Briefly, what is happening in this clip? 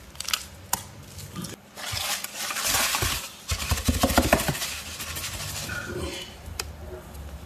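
Small wet crackles and clicks from a thick baking soda and cleaning-liquid paste being worked by hand.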